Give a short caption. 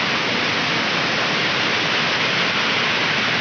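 Fast-flowing floodwater rushing across a submerged road: a steady, unbroken water noise.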